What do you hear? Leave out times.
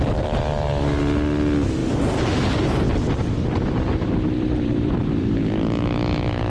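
Supermoto motorcycle engine at racing speed, its pitch climbing through each gear and dropping at the shifts, several times over, with heavy wind noise on the onboard microphone.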